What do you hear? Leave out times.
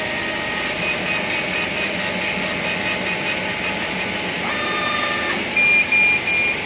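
Laser cutting machine at work: the gantry's stepper motors whine in short pitched spurts as the head moves along the cut paths, over a steady background hiss, with a few sharp clicks.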